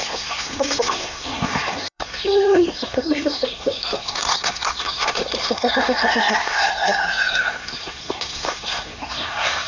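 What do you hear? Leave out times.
Aseel roosters clucking, with several longer crows.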